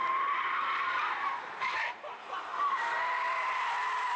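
Car tyres squealing through a corner: one loud, steady squeal that breaks off briefly about two seconds in and then carries on.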